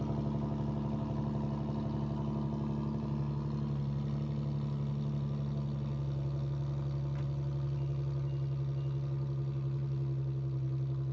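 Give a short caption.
Infiniti Q50 V6 with its mufflers deleted, cold-starting.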